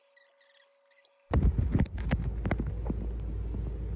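Silence for about a second and a half, then a few sharp clicks and knocks of something being handled close to the microphone, loudest about two seconds in, over a steady low background hiss.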